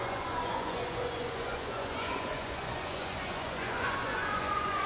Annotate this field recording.
soundmap: refrath/ nrw, refrath, mediterana hallenbad, letzte badgeräusche vor dem umbau der alten hallenanlage im juli 2008, project: social ambiences/ listen to the people - in & outdoor nearfield recordings